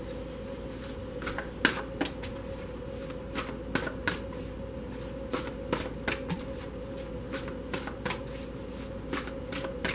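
A deck of tarot cards being shuffled by hand: quiet, irregular slaps and flicks of cards against each other, over a faint steady hum.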